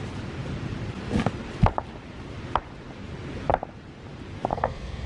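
Stones knocking against each other as they are set in place by hand: about six sharp, irregular clacks.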